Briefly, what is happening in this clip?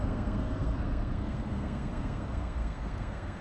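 Road traffic with a bus passing close by.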